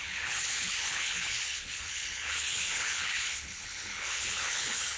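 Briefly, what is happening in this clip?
LMS Black Five steam locomotive 45212 starting a train.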